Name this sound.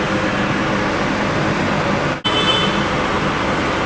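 room noise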